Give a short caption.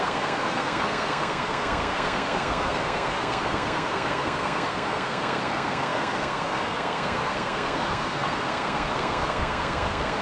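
Torrential rain from a sudden cloudburst, falling heavily as a steady, even rushing noise that does not let up.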